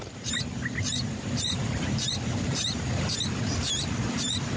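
Nestlings begging: short, thin, high squeaks repeated evenly about twice a second over a low steady background rumble.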